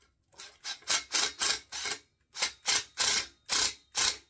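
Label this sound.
ratchet spanner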